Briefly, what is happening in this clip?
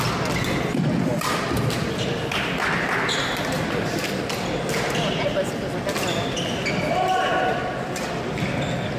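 Badminton rackets striking shuttlecocks: scattered sharp pops.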